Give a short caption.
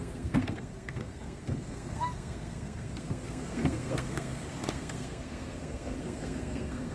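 Steady low mechanical drone of a parked Scania P refrigerated truck running.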